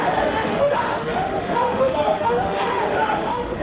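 Crowd of many voices talking and shouting over one another, loud and steady.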